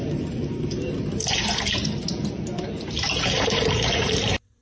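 Kitchen tap running, a thin stream of water splashing into a metal bowl in the sink. The sound cuts off suddenly near the end.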